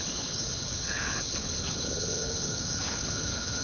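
Forest ambience dominated by a steady, high-pitched drone of insects such as crickets. A second, thinner insect tone joins about one and a half seconds in, and a short faint call sounds about a second in.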